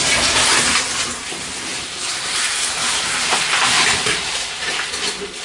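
Scuffing, shuffling and rustling of a caver moving along a wet, muddy cave passage: boots and oversuit scraping on clay, in an irregular run of noise without any steady beat.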